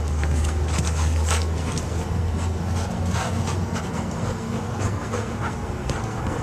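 Strong wind rumbling on the microphone, easing somewhat about halfway through, with a dog panting in short, irregular breaths over it.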